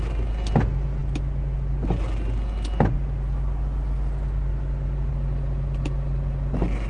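Hydraulic pump of a 2002 Mercedes SLK's retractable roof running with a steady low hum, with a few light clicks and knocks scattered through it, as the roof tries to move but stays stuck.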